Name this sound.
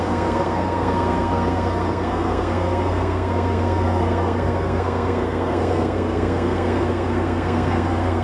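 diesel locomotive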